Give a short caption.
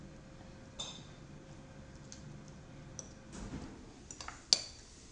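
Fork clinking and scraping against a salad bowl while salad is picked up, a few short sharp clicks spread through.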